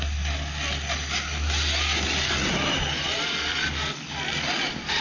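Axial SCX10 III rock crawler's electric motor and drivetrain running at crawling speed, a faint wavering whine over a low rumble that drops away about three and a half seconds in.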